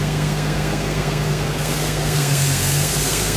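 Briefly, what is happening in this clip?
Fadal VMC 4020 vertical machining center powered up, giving a steady machine hum.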